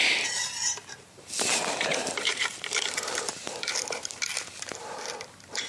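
Hand tools clinking and scraping on the metal parts of a Ford Model T clutch assembly as its clutch finger adjusting screws are tightened. It starts with a scrape, goes on as a run of small metallic clicks and clinks, and ends in one sharp click.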